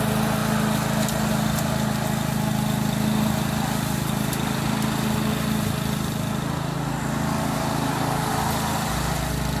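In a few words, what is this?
lawn mower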